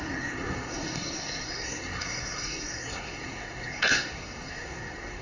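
A single sharp click about three and a half seconds in, over faint high chirps in the background.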